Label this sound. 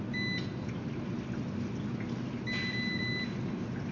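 washing machine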